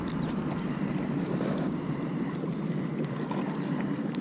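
Choppy harbour water lapping, with wind noise on the microphone; a couple of faint ticks.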